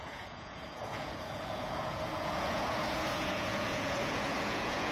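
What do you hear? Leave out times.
Express train with a WAP-7 electric locomotive passing through a station at speed.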